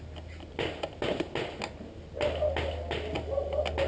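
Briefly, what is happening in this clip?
Scattered small clicks and taps of fingers handling and turning a Phillips screw by hand into the plastic lid of a car's air filter box, the screw started by hand so as not to strip the thread.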